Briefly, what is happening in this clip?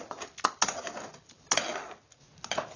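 Slotted metal spatula scraping and knocking against a metal karahi while scooping out browned fried onions: a series of sharp scrapes and clinks.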